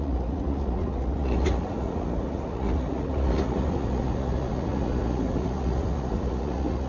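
Truck engine and road noise heard from inside the cab while driving: a steady low rumble.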